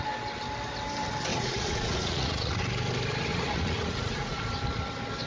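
A motor vehicle engine running with a steady low rumble, growing louder about one and a half to two and a half seconds in and then easing off.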